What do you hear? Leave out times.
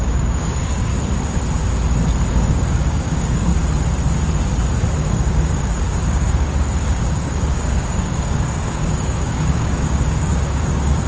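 Insects chorusing in a steady, unbroken high-pitched drone, over a low, even rumble.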